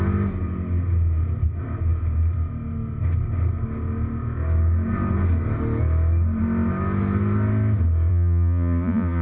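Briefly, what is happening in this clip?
Racing car's engine heard from inside the cockpit at full race pace, its pitch repeatedly climbing and dropping back through gear changes and braking, over a loud steady low drone of road and cabin noise.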